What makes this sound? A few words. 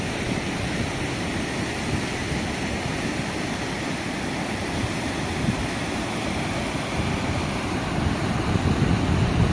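floodwater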